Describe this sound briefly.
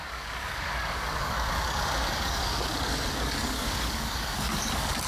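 Diesel freight locomotive approaching.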